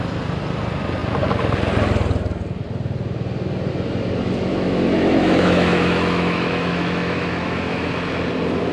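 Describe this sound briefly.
Motor vehicles passing on the road one after another, each swelling and fading away.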